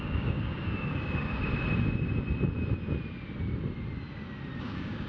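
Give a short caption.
Boeing 737-500's CFM56 jet engines running hard just after touchdown on a wet runway, over a dense low rumble.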